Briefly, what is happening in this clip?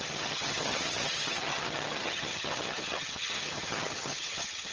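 Wire-feed welder arc crackling and sizzling steadily as it welds thick metal.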